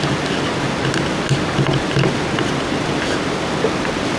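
Three small sharp clicks and taps within about a second, as needle-nose pliers press a jumper wire's end into a plastic solderless breadboard's contact hole.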